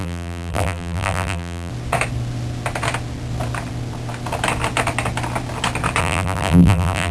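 Computer keyboard keys clicking irregularly, quickening in the second half, with one dull knock near the end, over a steady low hum.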